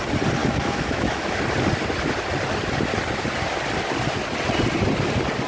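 Heavy rain pouring steadily, with gusts of wind buffeting the microphone in irregular low rumbles.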